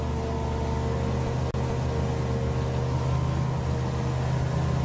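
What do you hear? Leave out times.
A single Evinrude E-TEC 200 HO outboard running steadily at around 4,000 RPM, pushing a twin-engine boat on plane on one engine, with a steady hiss over the drone.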